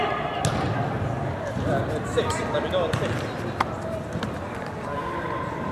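Voices shouting during an indoor soccer game, with sharp thumps of a soccer ball being kicked on turf, one under a second in and a louder one near four seconds.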